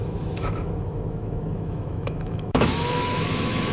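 Car cabin noise: a steady low engine and road rumble from the car creeping along in a queue. About three-quarters of the way in the sound jumps to a louder hiss with a steady whine.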